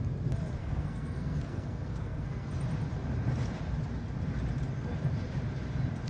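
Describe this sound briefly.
Egyptian National Railways passenger train running, heard from inside the coach: a steady low rumble of the carriage and its wheels on the rails.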